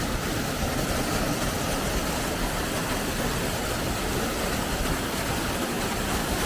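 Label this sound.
running water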